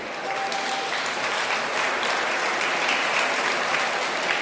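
Arena crowd applauding, swelling about half a second in and easing off near the end.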